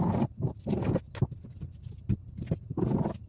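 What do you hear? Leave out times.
Dressmaking scissors cutting folded net fabric along a paper pattern on a table: a series of short crunching, scraping strokes with a few sharp clicks between them.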